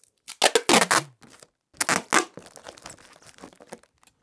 Sound effects > Other mechanisms, engines, machines
Working with scotch tape